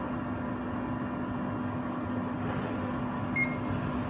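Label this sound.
coordinate measuring machine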